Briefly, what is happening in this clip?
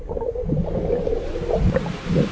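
Muffled sloshing and dull knocks of water against a camera held underwater.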